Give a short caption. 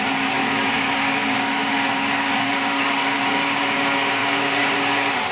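Small personal blender running steadily at full speed, puréeing hot chicken stock with tortillas, garlic and chipotle, with a constant motor hum.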